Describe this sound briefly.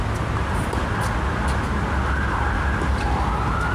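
Tennis rallies: sharp knocks of rackets hitting the ball, over a steady hum of city traffic.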